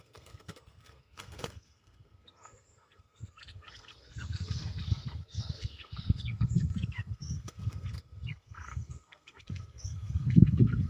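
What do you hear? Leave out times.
Bulbuls chirping and calling in short, quick, downward-sweeping notes.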